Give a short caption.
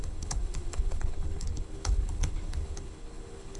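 Typing on a computer keyboard: irregular, quick key clicks as a terminal command is typed out, over a low steady hum.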